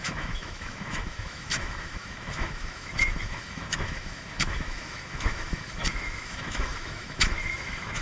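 Cross-country skis sliding and crunching over crusted spring snow, with sharp clicks from the poles and skis about once or twice a second in the rhythm of the strides.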